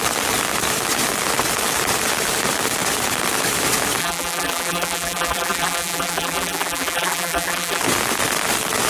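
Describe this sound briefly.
Steady rain falling: an even hiss made of many small drop impacts, without pause.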